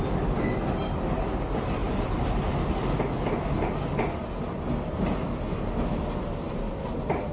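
Tram running along its track, heard from on board: a steady rumble of wheels on rails with several sharp clicks as the wheels pass over the track. A faint whine slowly falls in pitch.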